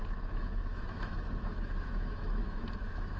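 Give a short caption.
A vehicle engine running steadily while under way.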